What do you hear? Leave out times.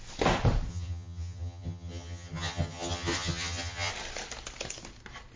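Plastic wrap and packaging crinkling and tearing as a sealed box of trading cards is unwrapped and opened, with a few soft knocks of the box being handled.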